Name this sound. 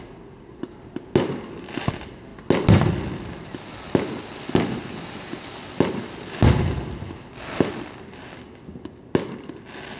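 fireworks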